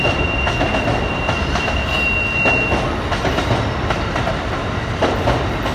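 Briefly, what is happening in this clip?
Train running on the rails, a steady rumble and clatter throughout.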